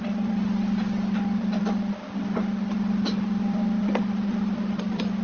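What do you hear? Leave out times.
Small metal engine parts, piston rings, pins and connecting rods, clicking and tapping at irregular intervals as they are handled on a workbench, over a steady low hum.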